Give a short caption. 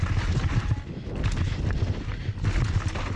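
Downhill mountain bike ridden fast over loose rocky gravel: a dense rattle and clatter of tyres on stones and of the bike knocking over the bumps, with many sharp knocks over a low rumble.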